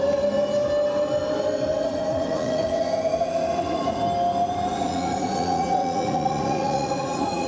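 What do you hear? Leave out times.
Electric drive of a fairground ride whining, climbing slowly and evenly in pitch the whole time as it speeds up.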